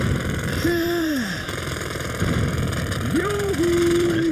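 Pneumatic jackhammer hammering steadily into a road, with a short break near the end. A voice hums or groans twice over it: first a rising-then-falling note, later a note that rises and is held.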